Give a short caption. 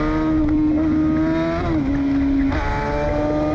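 Tuned 2018 Yamaha R6's inline-four engine pulling at high, steady revs under way, with wind rushing over the microphone.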